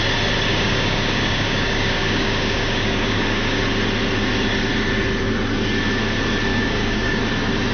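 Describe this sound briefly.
Heavy diesel earthmoving machinery running steadily, a continuous engine drone with a strong low hum.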